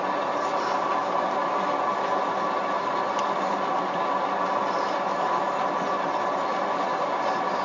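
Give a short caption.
Steady mechanical hum throughout. Over it come a few faint, scattered crisp ticks as a hand carving gouge pares small cuts in the wooden gunstock.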